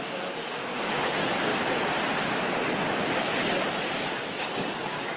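Surf washing onto a sandy beach: a steady hiss that swells about half a second in and eases off near the end.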